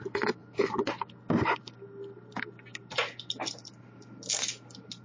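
Irregular short clicks and light scrapes of objects being handled, over a faint steady hum.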